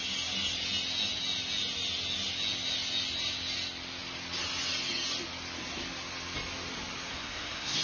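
Iron skimmer stirring and scraping in a crucible of molten aluminium: a steady rasping, scraping noise over a low steady hum. The high hiss drops away briefly about four seconds in and again for a couple of seconds before coming back near the end.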